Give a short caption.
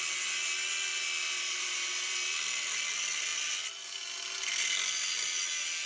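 Haimerdinger LB168 brushless cordless angle grinder cutting through a steel pipe piece: a steady motor whine under the hiss of the disc grinding metal.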